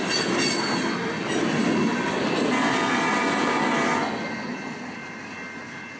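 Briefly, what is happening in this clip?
Norfolk Southern EMD SD70ACE diesel locomotive sounding its horn for a grade crossing.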